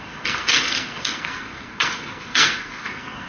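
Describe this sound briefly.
Scattered clicks and light knocks of a plastic CD case being handled and opened at a countertop stereo.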